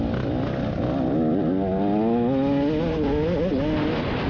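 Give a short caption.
Two-stroke motocross bike engine revving.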